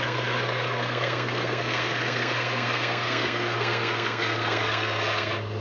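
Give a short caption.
Truck-mounted borewell drilling rig running steadily under load.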